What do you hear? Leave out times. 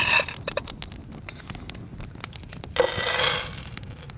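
Campfire crackling with sharp pops.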